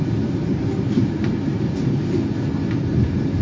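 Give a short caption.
Steady low rumble of an Irish Rail Mk4 intercity train, with a few faint high ticks and squeaks.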